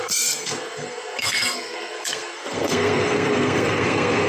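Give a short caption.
Steel flat bar clanking and clinking against a steel scroll-bending jig and table as a bent scroll is lifted off and a new bar is set in, about five sharp metallic hits with short ringing.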